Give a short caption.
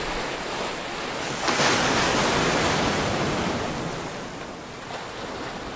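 Sea waves breaking and washing in among large shoreline boulders.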